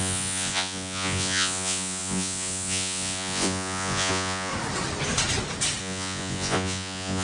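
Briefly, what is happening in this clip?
Automatic high-frequency PVC welding line running.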